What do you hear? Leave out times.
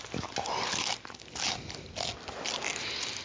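A man chewing and biting into a charcoal-grilled rabbit leg close to a handheld microphone: irregular crunching and mouth clicks, over and over.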